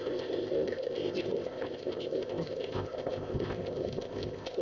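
Muffled water noise heard through an underwater camera: sloshing and bubbling with scattered small clicks.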